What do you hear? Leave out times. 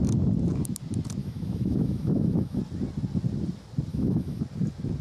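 Wind buffeting the camera microphone outdoors, an uneven low rumble that swells and drops, with some rustling of grass.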